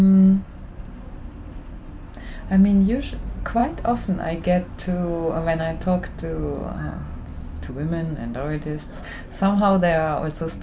Harare South, Harare, Zimbabwe - Batsirai Chigama - inspiration could be a word...
We are with the poet Batsirai Chigama in the Book Café Harare where she works as a gender officer and project coordinator for the FLAME project. It’s late afternoon, and you’ll hear the muffled sounds of the rush-hour city, and people’s voices roaming through Book Café...What has been Batsi’s way into writing and performing, and how does she see her role as a women and poet in her country? Is the city an inspiration in her work…? In this part of our conversation, Batsi takes us to the very beginnings of her career as a performance poet….
The complete interview with Batsi is archived here:
29 August 2012, 17:07